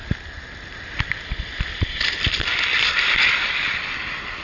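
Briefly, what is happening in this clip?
Loaded touring bicycle with a one-wheel trailer rolling past over lake ice.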